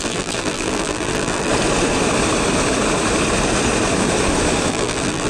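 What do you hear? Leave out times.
Steady rush of flowing river water.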